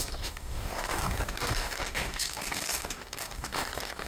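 Packaging crinkling and rustling in irregular crackles as a pack of small craft buttons is handled.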